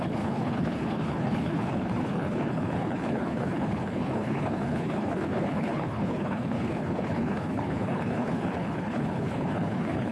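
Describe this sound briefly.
Steady engine and airflow drone of a news aircraft in flight, heard from on board: an even, unbroken rushing noise.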